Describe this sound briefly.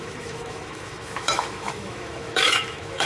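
Metal ladle stirring chicken curry in a metal pot: irregular clinks and scrapes as it knocks and drags against the pot's sides, over a faint steady hum.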